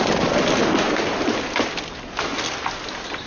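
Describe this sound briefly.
An ash tree falling after being cut through at the base: a rising rush of branches and leaves.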